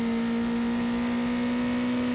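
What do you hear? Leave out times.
Formula 3 single-seater's engine heard from onboard, held flat out at a steady high pitch.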